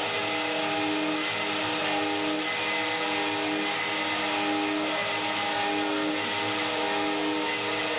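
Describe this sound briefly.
Multi-head CNC router carving wooden cylinders on rotary axes: the spindle motors run with several steady tones over a dense rasping cutting noise.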